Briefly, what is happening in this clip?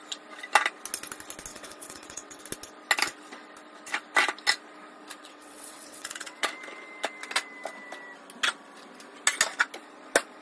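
Dishes and plastic cups knocking and clattering against each other and the counter as they are washed up, in many irregular sharp clacks, over a faint steady hum.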